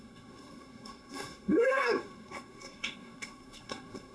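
A man eating: a short breathy sound, then a single voiced 'ooh'-like vocalisation that rises and falls in pitch about two seconds in, followed by soft clicks of chewing and lip smacks.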